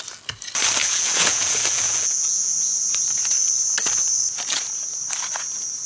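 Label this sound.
insect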